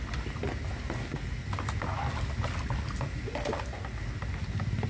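Plastic dishware being washed by hand: a plastic colander and basins scrubbed with a sponge and knocking together in soapy water, giving irregular clicks and clatters. A steady low rumble runs underneath.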